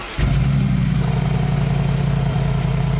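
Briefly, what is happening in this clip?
Mercedes-AMG G63's twin-turbo V8 started up.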